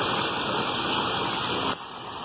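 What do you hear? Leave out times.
Garden water feature: water pouring over a rock ledge into a pool, a steady rushing splash.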